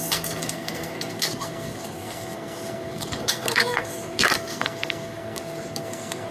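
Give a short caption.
Irregular knocks and clatter of cups and containers handled around a plastic mixing bowl on a kitchen counter while cake batter is prepared.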